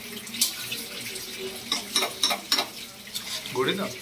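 Metal spatula stirring and scraping thick chicken curry in a steel kadai, with several sharp clinks against the pan over a steady frying sizzle.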